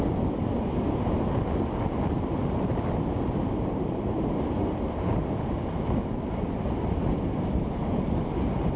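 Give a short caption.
Rushing wind buffeting the microphone of a skier's action camera during a fast run down a groomed piste, mixed with the skis' hiss and scrape on the snow.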